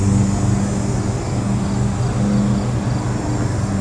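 A low motor hum, like an engine running, that fades and returns every second or so, with a faint high insect buzz and a few soft chirps above it.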